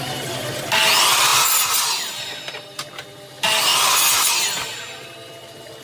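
Miter saw cutting through a weathered scrap-wood board twice: each cut starts suddenly, lasts about a second, and fades as the blade spins down.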